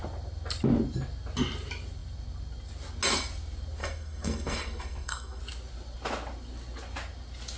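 A drinking glass knocks down onto the table about half a second in. A metal spoon then clinks sharply against a ceramic bowl, and lighter spoon scrapes and soft chewing follow as a spoonful of rice and lentil khichdi is eaten.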